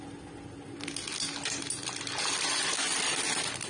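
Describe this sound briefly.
Dry elbow macaroni poured off a plate into a pot of boiling water, the hard pieces clattering and rattling as they slide and drop in. It comes in two pours.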